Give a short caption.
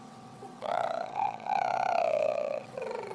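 A toddler singing.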